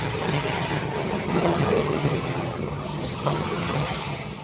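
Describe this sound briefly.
A large knife cutting trevally steaks on a wooden block.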